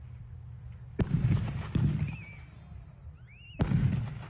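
Winda 'Precious Metals' 500 g multi-shot fireworks cake firing 2-inch shells: three loud bangs, the first about a second in, the next close after it, and the third near the end, each trailing off in echo.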